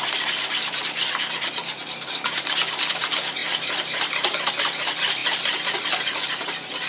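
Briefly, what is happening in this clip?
A wire balloon whisk beating eggs and sugar in a stainless steel bowl: a fast, continuous scraping and clicking of the wires against the metal that starts abruptly. The mixture is being whisked until pale.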